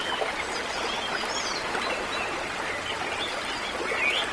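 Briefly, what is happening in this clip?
Steady flowing water, with small birds chirping over it in short repeated notes and quick twittering phrases.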